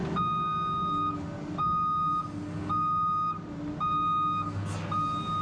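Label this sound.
back-up alarm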